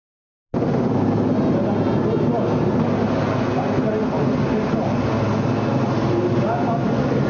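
Two helicopters flying low overhead: loud, steady rotor and engine noise that starts abruptly about half a second in and stops just before the end, with indistinct voices mixed in.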